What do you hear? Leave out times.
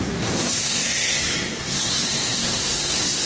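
Injection moulding machine running.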